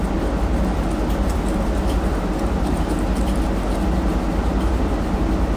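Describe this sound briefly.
Microfiber cloth rubbing polishing compound over the clear coat of a pewter model car: a soft, steady scrubbing with a few faint ticks, working the oxidized haze out of the clear coat. A low steady hum runs underneath.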